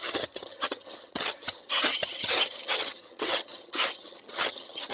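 A hiker's footsteps on a snowfield, about two steps a second.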